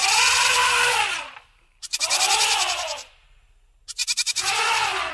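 Three long bleats about a second apart, each rising and then falling in pitch.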